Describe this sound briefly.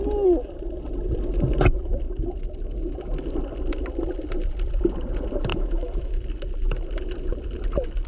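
Underwater sound picked up by a submerged camera: muffled water movement and gurgling.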